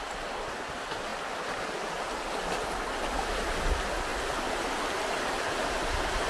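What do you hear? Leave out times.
A shallow rocky river rushing over small rapids.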